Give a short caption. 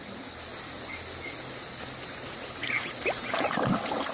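Outdoor countryside ambience.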